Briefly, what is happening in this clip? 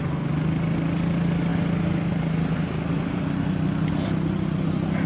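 Road traffic.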